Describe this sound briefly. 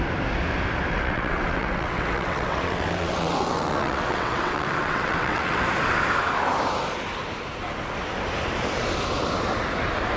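Boeing 787-9's Rolls-Royce Trent 1000 turbofans running at taxi power as the airliner taxis and turns toward the runway.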